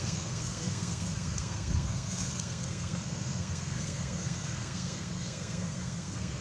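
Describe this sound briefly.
Steady low rumble with an even hiss above it and a few faint ticks, like wind on the microphone or distant engine noise.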